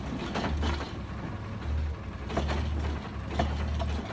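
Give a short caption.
Automated side-loader garbage truck emptying a trash cart: the engine runs with an uneven low throb while the hydraulic arm lifts the cart and shakes it out over the hopper, with repeated clanks and knocks.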